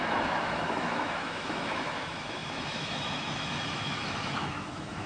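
A train running: a steady rumble and hiss without a clear beat, dropping a little near the end.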